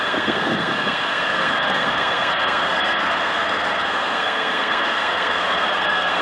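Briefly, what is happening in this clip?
Class 43 High Speed Train power car approaching slowly: steady high-pitched engine whine over a noisy rumble that slowly grows louder.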